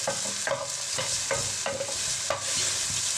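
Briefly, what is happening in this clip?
Chopped onions frying in hot oil, sizzling steadily while being stirred, with frequent sharp knocks and scrapes of the stirring utensil against the pan.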